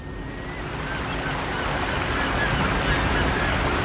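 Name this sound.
water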